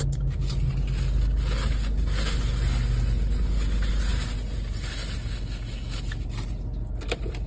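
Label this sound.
paper napkin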